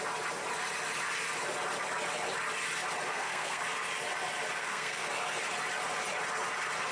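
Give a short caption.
CNC plasma cutter's torch cutting sheet steel, a loud, steady hiss of the plasma arc.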